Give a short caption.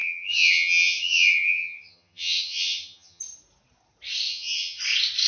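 Chinese hwamei singing: a quick run of repeated rising-and-falling whistled notes.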